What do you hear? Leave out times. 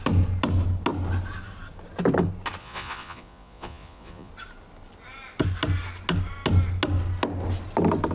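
Cordless drill pre-drilling a new timber deck board.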